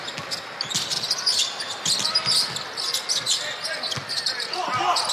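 Basketball dribbled on a hardwood court, with irregular bounces over a low arena background.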